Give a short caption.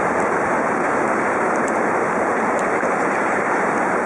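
Steady wash of distant city traffic noise, cars running on a snow-covered road, with a few faint ticks.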